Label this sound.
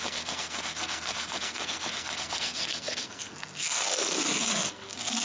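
rubbing, masking tape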